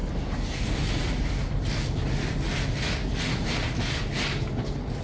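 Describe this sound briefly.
Small kittens scrabbling and rustling on cardboard: irregular bursts of light scratching from their claws and bodies, over a steady low hum.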